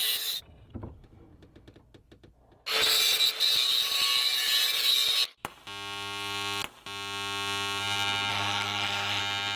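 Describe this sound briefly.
A hand engraving tool scratching runes into a blue-coated metal tube.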